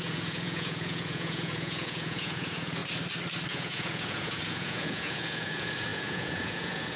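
A motor vehicle engine running steadily close by, slowly fading away amid street traffic, with a few short clicks about two and a half seconds in.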